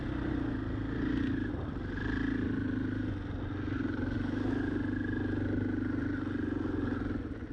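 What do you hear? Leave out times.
Off-road vehicle engine running under way while ridden, its pitch rising and falling again and again as the throttle is worked on and off.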